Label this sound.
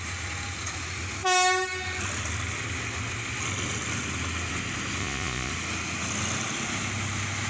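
diesel locomotive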